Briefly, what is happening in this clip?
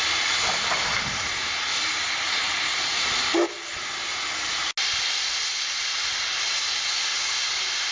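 Narrow-gauge steam locomotive hissing steady, loud steam from its open cylinder cocks as it works slowly.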